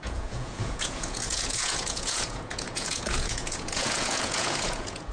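Stiff Topps Chrome baseball cards being handled by hand, sliding and flicking against each other and against their packaging, with crinkling and scraping in a few bursts, loudest around the middle.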